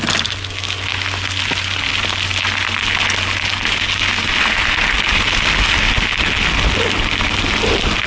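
A bicycle riding along a path: a steady crackle of tyres rolling over grit, with wind rumbling on the microphone, growing slowly louder.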